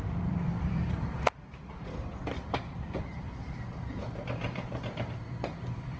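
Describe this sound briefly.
Mitsubishi Elenessa machine-room-less elevator car in motion.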